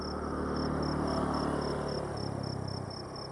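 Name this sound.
test tone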